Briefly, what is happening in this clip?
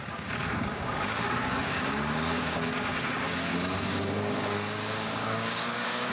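Farm tractor's diesel engine at full throttle pulling a weight-transfer sled.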